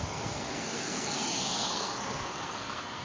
Sound effects > Vehicles
tampere car23
car, automobile, vechicle